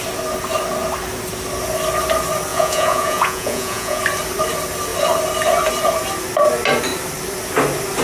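Wooden spatula stirring melting ghee in a hot nonstick pan: intermittent scraping against the pan with a few sharp taps, the loudest about three quarters of the way through.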